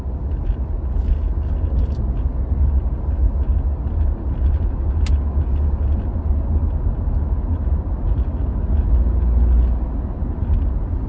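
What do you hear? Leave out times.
Steady low rumble of a car's engine and tyres heard from inside the cabin while driving, growing a little louder as the car picks up speed.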